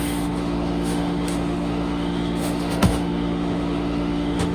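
Steady low electrical or machine hum, with one light knock about two and a half seconds in.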